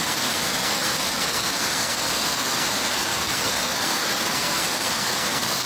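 Steady, even rush of a stream running over rocks, unchanging throughout.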